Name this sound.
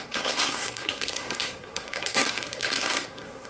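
snack packet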